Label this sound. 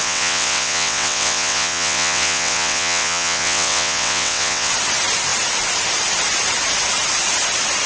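flowing water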